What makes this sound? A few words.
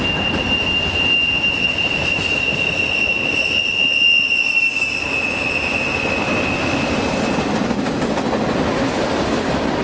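freight train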